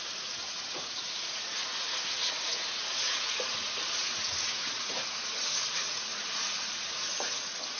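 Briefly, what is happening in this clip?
Minced garlic sizzling in hot oil in a stainless steel pot, stirred with a wooden spatula that gives occasional light knocks.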